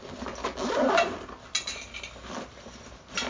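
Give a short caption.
Zipper of a JanSport backpack being worked, with fabric rustling as things are handled and packed, in a series of short scratchy strokes.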